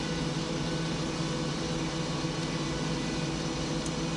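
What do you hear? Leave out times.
Large circular sawmill blade ripping a board off a poplar log, a loud steady cut that sounds like butter in the clear wood.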